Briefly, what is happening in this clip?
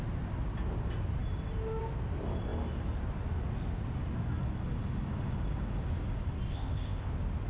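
Steady traffic noise from a busy city boulevard: a continuous low rumble of passing vehicles, with faint scattered high tones over it.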